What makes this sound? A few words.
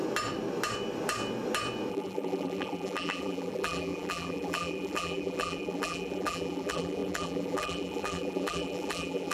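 hammer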